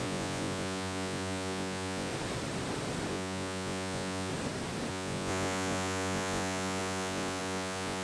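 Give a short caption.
A large waterfall's steady rush of water pouring over a wide rock ledge into the pool below.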